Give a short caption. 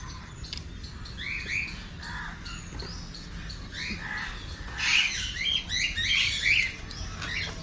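Caged parrots calling.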